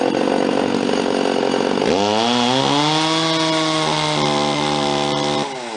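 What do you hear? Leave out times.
Ported Stihl MS460 Magnum two-stroke chainsaw, its exhaust a bark box over a gutted muffler, running on a chainsaw dyno.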